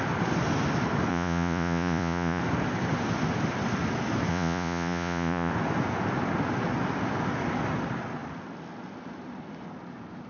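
Car driving along a road: steady tyre and wind noise, which dies down about seven and a half seconds in.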